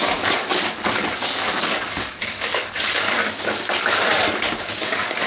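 Brown paper mailer bag being torn open and crinkled by hand: irregular crackling rustles, loudest a little after four seconds in.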